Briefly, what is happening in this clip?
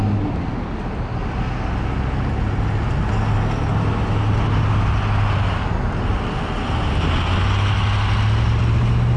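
Road vehicle engine running at low speed in town traffic.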